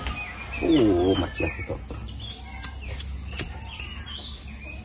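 Small birds chirping and insects in the background, with a short burst of voice about a second in and three light clicks a little after the middle.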